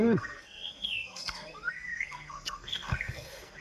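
Small birds chirping with quick rising and falling calls, over scattered wet clicks and smacks of a man chewing honeycomb; he hums 'mm' at the start and speaks briefly near the end.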